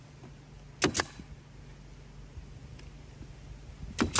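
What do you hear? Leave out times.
Pneumatic nail gun firing nails through a hardwood drip guard strip into timber cladding.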